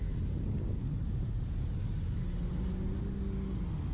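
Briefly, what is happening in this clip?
Steady roadside traffic passing close by: cars, taxis and a jeepney-style multicab, with engines and tyres making a continuous low rumble.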